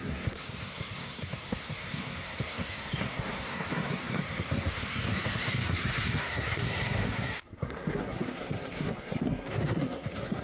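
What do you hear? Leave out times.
Wind buffeting the microphone: a steady rushing hiss with an uneven, gusty low rumble.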